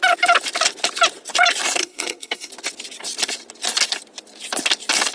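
Pages of a hardcover book being turned and smoothed by hand: a quick run of short paper rustles and flicks, with a few brief squeaks of skin sliding on the paper.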